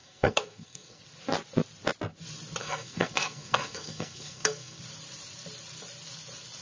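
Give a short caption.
Sliced onions sizzling as they sauté in hot oil in a frying pan, stirred by a utensil that clicks and taps against the pan at irregular intervals over a steady hiss.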